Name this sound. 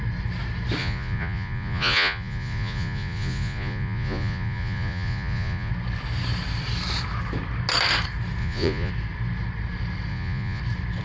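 handling noise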